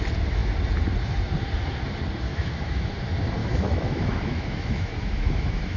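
Steady outdoor city ambience: a continuous low rumble of wind buffeting the microphone, with a faint hiss of the street behind it.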